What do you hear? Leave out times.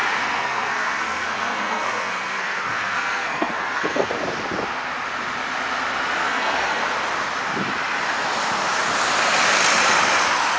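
Road traffic passing.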